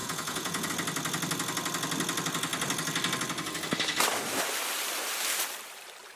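A rapid rattling small-engine sound. About four seconds in it gives way to a splash as a plastic toy auto rickshaw hits the river water, with a hiss that stops about a second later.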